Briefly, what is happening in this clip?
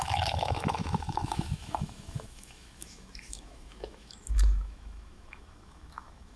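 Beer being gulped from a glass mug, with wet swallowing and small mouth clicks.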